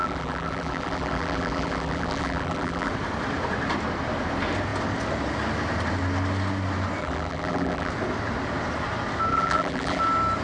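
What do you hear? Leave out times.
Kalmar RTD1623 log stacker working: its diesel engine running steadily.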